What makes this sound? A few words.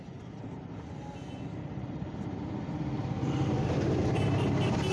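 vehicle engine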